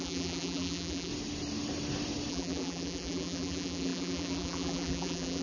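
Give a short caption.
CNC vertical machining centre drilling a metal die block with a twist drill under flood coolant: a steady hiss of spraying and splashing coolant over a steady low tone from the machine.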